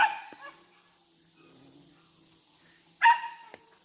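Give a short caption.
Village dogs barking in four short, sharp barks.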